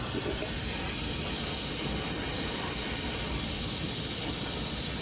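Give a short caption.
Steady hiss of a brazing torch flame playing on a refrigeration filter drier's brazed joint to unsweat it, with nitrogen purging through the piping.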